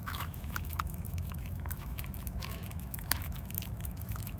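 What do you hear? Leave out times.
Dog chewing and biting on a raw pork rib, with irregular wet crunches and clicks of teeth on meat and bone, over a steady low hum.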